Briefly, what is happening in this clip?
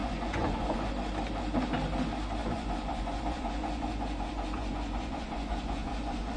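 Hitachi Zaxis 210F excavator's diesel engine running steadily as it digs in a pile of broken rock, with a few sharp clanks of the bucket on stone.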